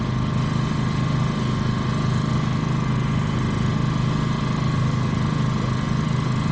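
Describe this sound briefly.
Steady, unchanging drone of a running engine, a low hum with a fainter, higher steady whine above it.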